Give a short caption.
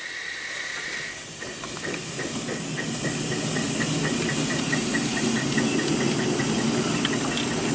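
A 5-inch gauge coal-fired GWR 61XX live steam tank locomotive running under steam.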